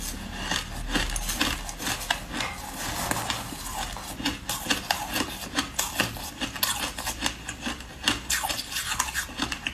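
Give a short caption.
A metal spoon scraping, stirring and scooping through a bowl of soft shaved ice, an unbroken run of rough scrapes with some louder strokes.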